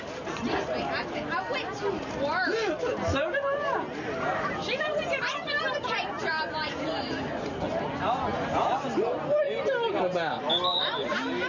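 Indistinct chatter of several people talking at once close to the microphone, their words not clear.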